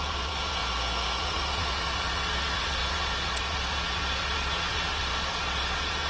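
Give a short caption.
Electric heat gun running steadily, a rush of air with a constant whine, heating a solder sleeve to melt its solder ring onto the wrapped shield-drain braid of shielded CAN bus wire.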